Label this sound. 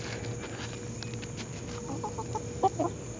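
chicken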